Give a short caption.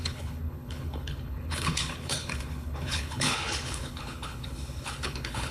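Scattered clicks and knocks of the hard plastic body and chassis of a Kenner Ecto-1 toy car as they are handled and worked apart, the tabs of the rear body being prised free, over a low steady hum.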